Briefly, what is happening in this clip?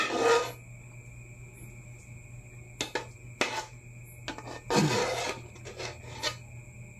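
A spoon scraping thick maja blanca pudding out of a bowl into stainless steel trays: about twenty short, irregular scraping strokes, with a steady low hum underneath.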